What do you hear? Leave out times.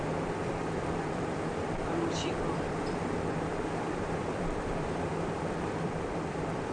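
Steady droning noise with a low hum.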